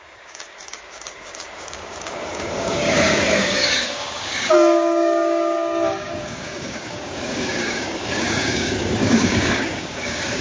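A ČD class 193 Siemens Vectron electric locomotive hauling an intercity train draws near and passes close by, its rumble building. About four and a half seconds in it gives one horn blast lasting about a second and a half. Then the coaches run past with a rhythmic clatter of wheels over the rail joints, which fades away near the end.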